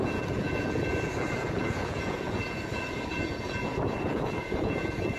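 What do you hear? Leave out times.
Freight train of tank cars rolling past over a grade crossing: a steady rumble with a few knocks from the wheels, and a steady high ringing tone over it.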